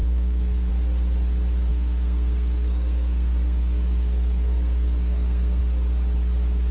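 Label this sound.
mains hum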